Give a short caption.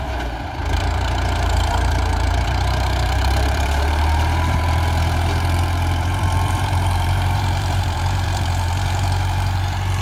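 Ford farm tractor's diesel engine running steadily under load as it pulls a seven-disc plough through the soil.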